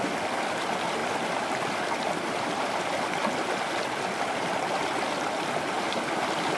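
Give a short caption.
Rushing water of a cascading stream: a steady, even rush with no let-up or change.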